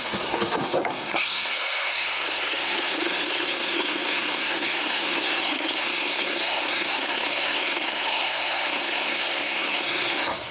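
Small angle grinder spinning up about one and a half seconds in and grinding sheet steel at a steady speed, then switched off near the end. It is grinding the panel back to bare metal, taking off polyurethane coating and surface rust, so there is clean steel to weld to. Wind rushes on the microphone before the grinder starts.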